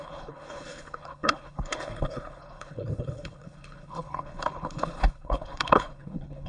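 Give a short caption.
Water sloshing and gurgling around an action camera dipped in and out of the water, starting with a splash, with many sharp knocks and clicks as it bumps about. Under it runs a steady low engine hum.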